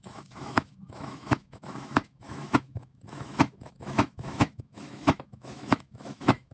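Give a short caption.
Chinese cleaver slicing through food on a plastic cutting board: a rapid run of sharp cutting strokes and knocks on the board, broken by a few short pauses.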